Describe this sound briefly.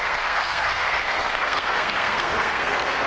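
Concert audience applauding: a few scattered claps.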